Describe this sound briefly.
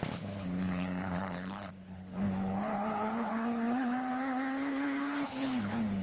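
Peugeot 205 Rallye rally car driven hard through a bend on a stage, its engine held at high revs with the pitch climbing slowly.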